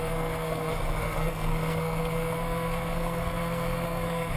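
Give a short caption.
Motorcycle engine running while riding, its pitch rising and falling gently with the throttle, over steady road and wind noise picked up by a bike-mounted camera.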